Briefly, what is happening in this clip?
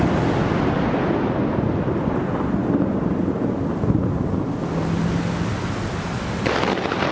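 Thunder from close lightning strikes with rain.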